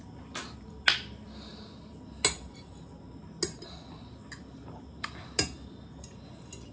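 A metal fork clinking and scraping against a plate as a child picks at noodles: scattered sharp clicks about a second apart, three of them louder than the rest.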